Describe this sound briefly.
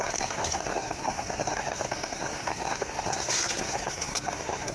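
Soup boiling in a pot, bubbling steadily, with scattered clicks and clinks of utensils against the pot and dishes.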